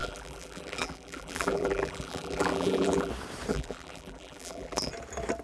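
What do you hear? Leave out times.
Red trolley floor jack being wheeled over concrete paving and set in place, with metal clanks and knocks from its frame and long handle as the handle is raised and worked.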